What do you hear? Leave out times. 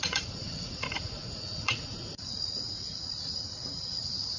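Steady, high-pitched chirring of an insect chorus, as two unbroken high tones.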